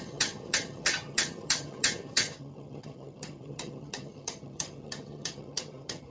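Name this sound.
hammer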